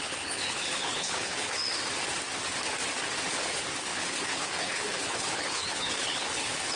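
Chalk tapping and scraping on a blackboard as a word is written, over a steady background hiss. A few faint, short, high bird chirps come through now and then.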